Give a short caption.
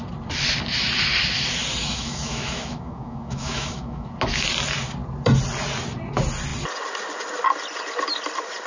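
A cloth wipe rubbing back and forth across a desktop, a long run of rubbing strokes with short pauses between them. A few sharp knocks fall in among the strokes.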